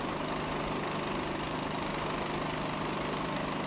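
Outboard motor on a flat-bottom boat running steadily at an even pitch.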